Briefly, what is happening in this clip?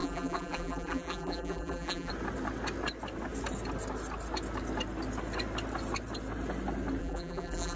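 Bulldozer's diesel engine running steadily, with a continuous clatter of small knocks over it.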